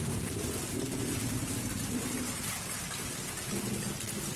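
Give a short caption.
Hail and rain pelting asphalt pavement: a dense, steady hiss of countless small impacts. Low rumbles swell and fade a few times.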